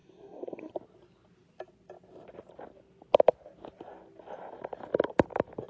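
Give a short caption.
Craft supplies being handled and set down on a covered table.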